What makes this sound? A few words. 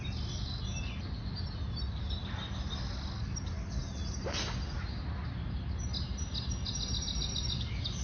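golf club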